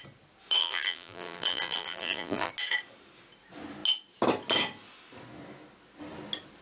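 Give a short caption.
Cut fennel being packed into a glass jar: irregular clinks and knocks on the glass and ceramic dishes, some ringing briefly, with a couple of short pauses.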